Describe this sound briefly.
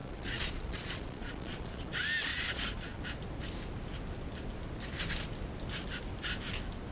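A LEGO Mindstorms NXT Rubik's cube solving robot at work.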